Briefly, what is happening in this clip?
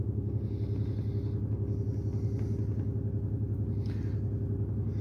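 2008 Pontiac Grand Prix 3.8L V6 idling rough, a steady low rumble heard from inside the cabin. The engine is misfiring on cylinders 2 and 5, which share a coil pack, and the owner suspects that coil pack.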